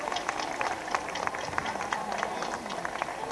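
Audience applauding: many hands clapping irregularly at an even level.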